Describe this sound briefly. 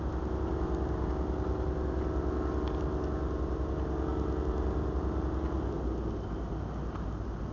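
Boat engine running steadily with a low drone.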